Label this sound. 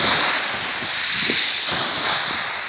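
sea waves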